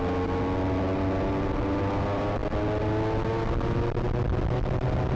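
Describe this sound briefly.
Small gas engine of a motorized bicycle, geared with a 40-tooth rear sprocket, running under way.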